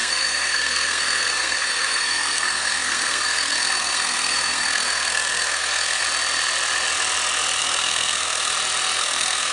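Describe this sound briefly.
Chicago Electric reciprocating saw running steadily with a fine metal zester in place of its blade, stroking it back and forth against an orange's peel.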